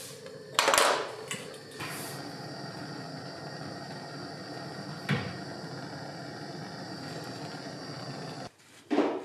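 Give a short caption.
Repeated scrubbing strokes of a wire fitting brush cleaning copper pipe.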